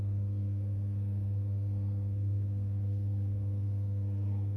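Steady low electrical hum, one unchanging tone with a few fainter overtones.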